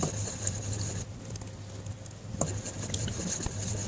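Wooden spoon stirring water with sugar and agar agar in a stainless steel pot, scraping in two spells of soft scratchy hiss, with a few light knocks.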